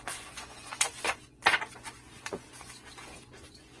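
A few short, sharp clicks and taps from a paper picture book being handled as its page is turned and the book is turned round, bunched in the first couple of seconds.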